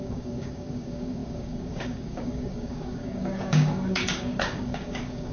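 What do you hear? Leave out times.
Scattered sharp pops and crackles from Sprite fizzing and simmering over chopped goat meat in a wide pan, over a steady low hum.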